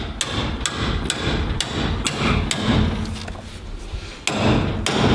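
Hammer blows on the steel steering knuckle and steering arm of a truck's front suspension, struck to separate a stuck ball joint: about eight sharp metal-on-metal hits, roughly two a second, with a pause of over a second before the last two.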